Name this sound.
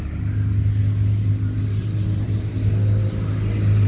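vehicle engine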